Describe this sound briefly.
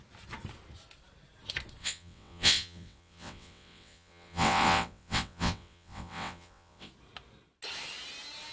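Scattered clicks and knocks as the attachments of a Parkside PMFW 310 C2 oscillating multitool are handled and swapped.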